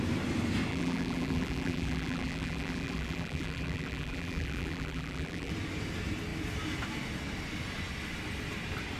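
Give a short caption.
Intermodal freight train rolling past.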